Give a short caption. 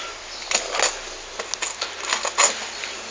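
Filleting knife cutting along a red snapper's rib cage bones, giving a scatter of small sharp clicks and ticks over a steady low hiss.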